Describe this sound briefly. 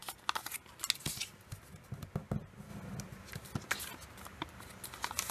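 Origami paper crinkling and rustling in the hands as a corner is rolled and tucked under, with irregular sharp crackles.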